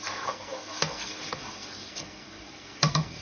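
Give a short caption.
Wooden spoon stirring curry powder frying in hot oil in a pot: light scrapes and clicks over a faint sizzle.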